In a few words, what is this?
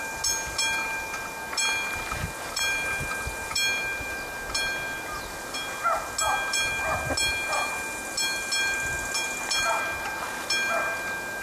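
crossing bell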